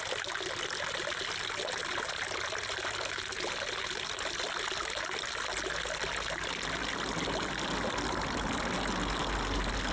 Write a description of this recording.
Le bassin fontaine de la côte de Groisin, sauveur des cyclistes assoiffés. Construit en 1912 c'est l'année de la publication du "manifeste des bruits" par Luigi Russolo.